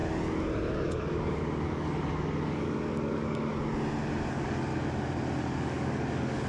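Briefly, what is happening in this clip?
An engine running: it hums steadily at a low speed.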